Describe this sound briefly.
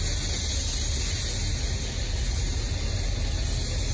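Steady rumble and hiss of a long freight train's cars rolling slowly past.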